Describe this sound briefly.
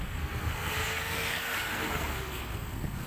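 Vehicle driving noise in slow traffic: a steady low engine and road rumble.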